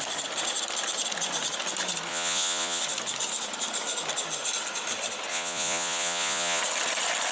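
Small 16mm-scale live-steam garden railway locomotive working, a fast, even mechanical chatter over a hiss of steam, growing a little louder near the end.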